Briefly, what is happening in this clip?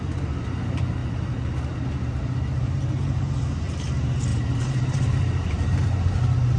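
Amtrak San Joaquin passenger train pulling out past the platform: bilevel coaches rolling by on the rails over a steady low diesel locomotive drone, which grows gradually louder as the train picks up.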